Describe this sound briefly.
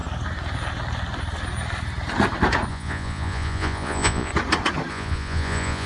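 Jeep Wrangler engine running low and steady as the Jeep crawls down a steep dirt trail.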